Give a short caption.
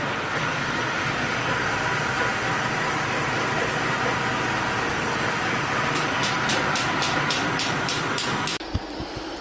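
Steady machine hum and hiss.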